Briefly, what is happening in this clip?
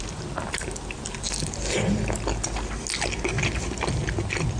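A person biting into and chewing a boiled khinkali dumpling: short mouth clicks and smacks scattered irregularly, picked up close to the microphone.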